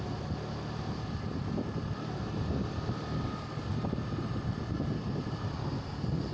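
Bajaj Boxer BM 125 X motorcycle's single-cylinder four-stroke engine running steadily as the bike rides along, with road and wind noise.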